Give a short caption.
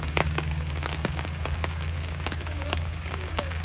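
Rain falling on a fabric awning overhead, individual drops ticking irregularly.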